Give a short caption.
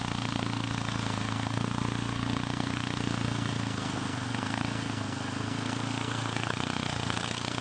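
Quad bike (ATV) engines running as the machines ride through water.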